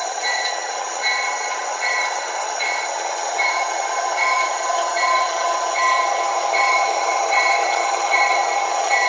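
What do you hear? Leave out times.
Sound system of O gauge LionChief Plus model locomotives: a locomotive bell ringing steadily and evenly over the hum of the train running on the track.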